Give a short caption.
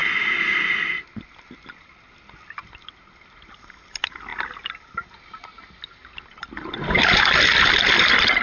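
Scuba regulator breathing heard through an underwater camera housing.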